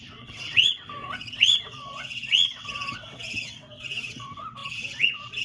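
Cockatiel singing: loud whistled notes that swoop up and then drop, about one a second, with a longer gap before the last, over a softer chattering warble.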